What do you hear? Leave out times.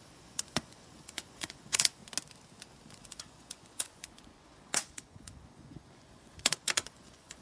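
Ash logs burning in the grill's steel ember basket and crackling, with irregular sharp pops and snaps.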